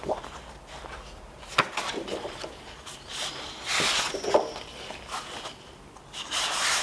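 Sheets of coloured cardstock being flipped and slid over one another: several papery swishes and rubs, and one sharp tap about one and a half seconds in.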